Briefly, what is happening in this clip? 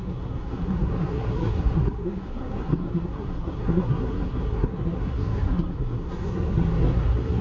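Loaded oil tank cars of a long freight train rolling past: a steady, heavy rumble of steel wheels on the rails.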